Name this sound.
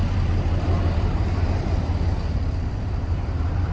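machine hum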